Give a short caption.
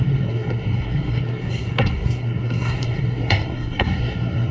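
Metal icing spatula and scraper scraping whipped cream on a cake and tapping against the cake board.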